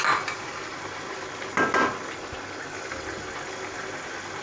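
Mutton and tomato halves frying in a wok with a low steady sizzle, broken by sharp clacks against the wok: a couple just after the start and two close together about two seconds in.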